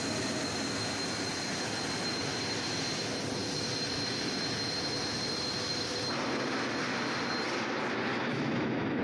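Loud, steady machinery noise with a thin high whine over it. It turns fuller and rougher about six seconds in, and the whine drops out near the end.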